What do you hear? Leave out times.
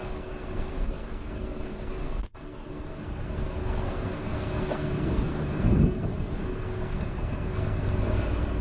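Wind buffeting the microphone over open water, with a steady engine drone underneath.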